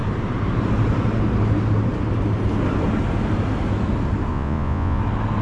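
Steady road traffic noise: an even rush of vehicles with a constant low hum underneath.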